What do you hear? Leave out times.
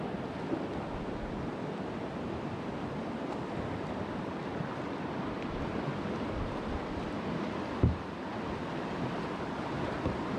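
River whitewater rushing steadily over a riffle right around the kayak, with a few brief knocks.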